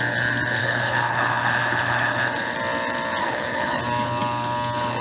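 Corded electric pet clippers buzzing steadily as they shave a long-haired dog's coat. The tone of the buzz changes slightly about two and a half seconds in.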